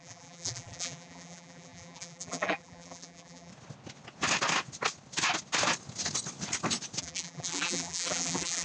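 Irregular knocks, clatter and scraping from a person working in an empty curtainsider trailer: steps on the trailer floor and handling of cardboard sheets. Sparse at first, then busier and louder from about halfway through.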